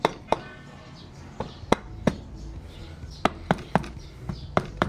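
Sharp taps on the Yamaha DT125 engine's freshly fitted crankcase cover as it is seated on its gasket and dowel pins: about a dozen knocks in quick groups of two or three.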